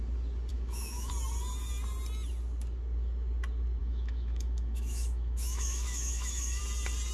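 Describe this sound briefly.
Plastic mouse handled and turned in the hands: scattered small clicks and knocks over a steady low hum.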